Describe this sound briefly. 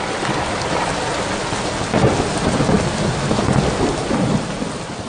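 Thunder with rain.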